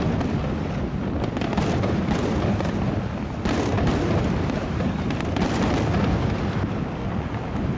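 Aerial fireworks display: shell bursts overlapping into a continuous booming rumble, with sharper bangs every second or so and fine crackling from the glittering stars.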